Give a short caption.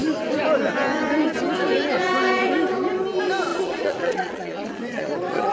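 Many voices talking over one another at once, a crowd's chatter with no single voice standing out.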